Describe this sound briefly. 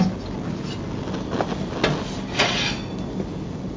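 Wall oven door opened and a lidded casserole dish taken out of it.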